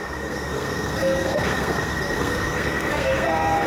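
Big-box store ambience: a steady background hum with faint, distant voices of other shoppers, and a thin, steady high-pitched tone throughout.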